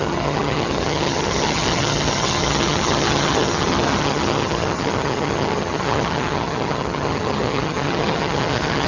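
Surf washing and foaming against a small motor ship's hull, a steady rushing of water, over the even low hum of the ship's engine running.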